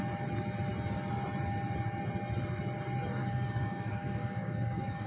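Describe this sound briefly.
Stainless-steel passenger train coaches rolling past, a steady rumble of wheels on the rails with a steady high tone running underneath.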